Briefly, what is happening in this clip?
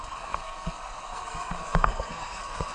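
Muddy runoff water gushing over rocks into a flooded field: a steady rushing, splashing sound.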